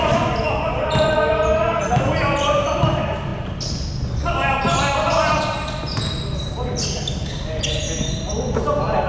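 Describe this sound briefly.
Indoor basketball game: a basketball bouncing on the hardwood court amid players' and spectators' calls and shouts, echoing in a large gym.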